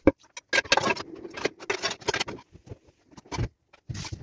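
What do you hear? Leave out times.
Kitchen cleanup noise: dishes and a glass baking dish being handled, wiped and scrubbed at the counter and sink, with many knocks and clinks. The sound comes in short stretches broken by several abrupt silences.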